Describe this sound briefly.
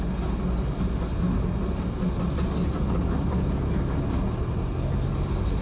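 Slow road traffic and nearby engines heard from inside a car's cabin: a steady low rumble.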